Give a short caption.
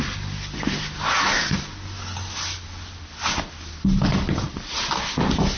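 Fabric rustling and scuffing as a sneaker is pulled off a foot.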